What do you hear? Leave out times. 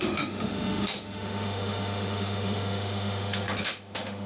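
Steel parts being handled and fitted on a metal lathe's mandrel: scattered metal clanks and knocks over a steady low hum.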